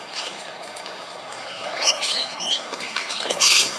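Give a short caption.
Parrots at a seed feeder, galahs among them, calling in short sharp squawks and chirps at irregular intervals.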